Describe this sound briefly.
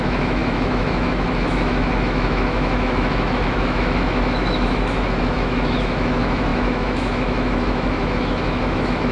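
V/Line diesel locomotive engine running.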